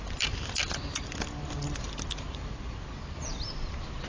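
Four or five sharp clicks and taps in the first second or so, from handling fishing tackle, then quiet outdoor background with one short whistled bird call about three and a half seconds in.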